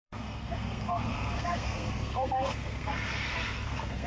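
Outdoor background noise: a steady low rumble with faint, short chirping calls scattered over it.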